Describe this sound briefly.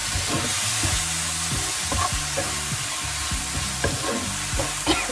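Chopped mushrooms and peas sizzling steadily in a nonstick frying pan while a wooden spatula stirs them.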